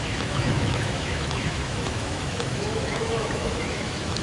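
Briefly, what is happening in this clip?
Outdoor forest ambience: a steady background hiss with scattered soft clicks and faint, short high chirps.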